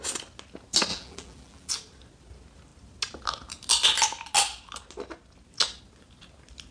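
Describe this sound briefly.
Boiled snow crab leg shells cracked and broken apart by hand, a string of short sharp cracks and clicks, mixed with chewing of the crab meat.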